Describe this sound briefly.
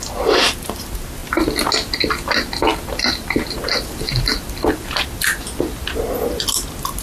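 Close-miked chewing and mouth sounds of someone eating soft chocolate-glazed layer cake from a fork, with many short, irregular sharp clicks.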